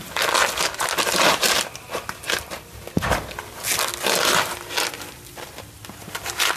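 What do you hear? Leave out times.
Pellet litter and its liner crunching and crinkling in irregular bursts as Barbet puppies walk and scramble about in their potty box.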